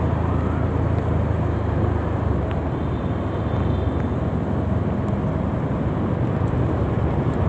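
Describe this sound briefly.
Motorcycle riding slowly in dense city traffic: a steady mix of its engine and the surrounding cars and motorbikes.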